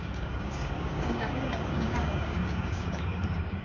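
Low rumble of a passing motor vehicle, swelling to its loudest mid-way and then easing off, with faint voices underneath.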